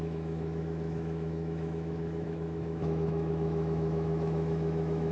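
Turbocharged three-cylinder diesel engine of a John Deere 1025R subcompact tractor running steadily under load while pushing snow with its front blade; it gets louder about three seconds in.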